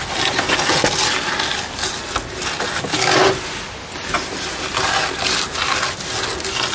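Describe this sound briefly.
Filleting knife scraping and sliding against a wooden cutting board as the skin is worked off a pike fillet, with a few sharper knocks on the board.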